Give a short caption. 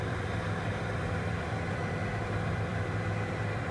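Helicopter in flight: a loud, steady drone of rotor and engine, strongest in the low hum, with a few faint steady tones above it.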